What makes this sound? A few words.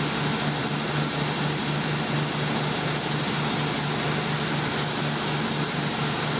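diesel generator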